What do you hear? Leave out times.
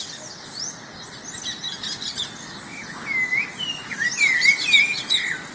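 Several wild birds calling in the trees.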